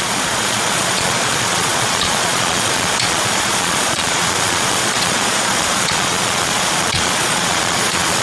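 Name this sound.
ticking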